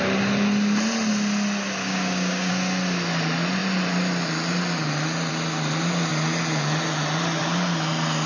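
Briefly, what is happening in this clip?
Turbocharged diesel engine of an International 1466 pulling tractor at full throttle against the sled, its note sagging slowly as the pull goes on.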